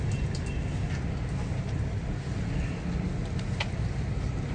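Steady low rumble of outdoor background noise, with a few faint clicks and one sharper click about four seconds in.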